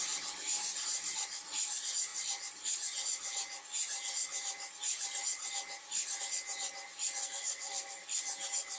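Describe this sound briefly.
Starter motor cranking a 6.9-litre IDI V8 diesel with its glow plugs out, so it turns over without firing: a steady whine with a hiss and a regular pulse.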